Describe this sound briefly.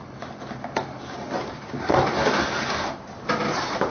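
Hand-sewing leather: a leather strap handled and wax linen thread pulled through the stitch holes, heard as scattered light clicks and rustles.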